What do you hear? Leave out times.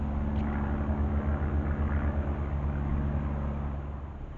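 A motor or engine running steadily, a low hum with a few fixed pitches.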